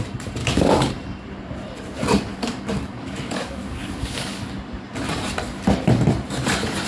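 Plastic wrapping and cardboard box flaps being handled, rustling and crinkling in irregular bursts, loudest about half a second in and again around five and a half seconds in.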